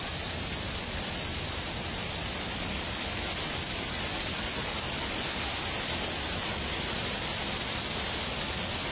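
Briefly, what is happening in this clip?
Water spilling over the edge of a concrete low-water crossing.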